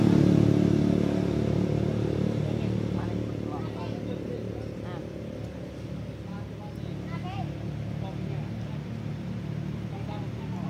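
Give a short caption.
A motor vehicle's engine passing by.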